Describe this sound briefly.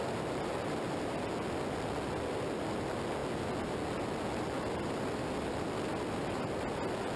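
Steady rush of wind and road noise on a camera mounted low on a motorcycle's front fairing at road speed, with tyre noise on asphalt and no engine note standing out.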